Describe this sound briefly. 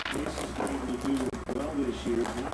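A few short crinkling and handling noises from trading-card packs and cards being opened and handled, over a faint voice in the background.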